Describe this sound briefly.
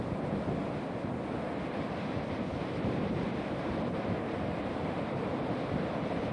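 Ocean surf breaking and washing onto a sandy beach, a steady rushing noise, with wind buffeting the microphone.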